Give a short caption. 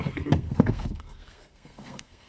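Hard plastic dashboard trim of a Renault Twingo being handled and worked loose by hand.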